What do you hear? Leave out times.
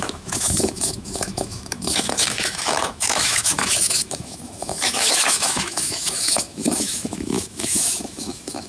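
Pages of a hardback picture book being opened and turned by hand: paper rustling and crinkling in a series of short swishes as the hand slides over the pages.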